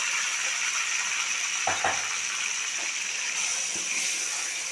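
Marinated liver sizzling as it fries in hot oil with onions in a pan, a steady hiss. A metal ladle knocks against the pan twice, about two seconds in, with lighter knocks after as it is stirred.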